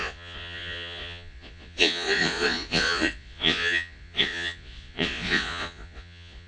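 A woman's coughing fit: about six coughs in quick succession through the middle, after she has got strangled.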